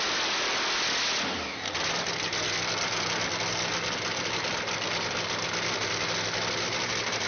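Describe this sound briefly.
Supercharged top fuel V8 burning nitromethane, running hard through a burnout while its tyres spin in heavy smoke.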